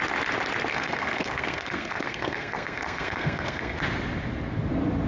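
Audience applause, the claps thinning out and stopping about three and a half seconds in. Near the end a faint held note begins.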